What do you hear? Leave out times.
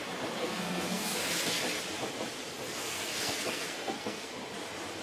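E001-series TRAIN SUITE Shiki-shima passing through a station.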